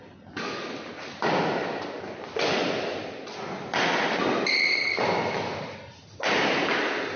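Badminton rackets striking the shuttlecock in a doubles rally, five sharp hits each ringing on in the echoing hall. A brief squeak, likely a shoe on the court, comes just after the middle.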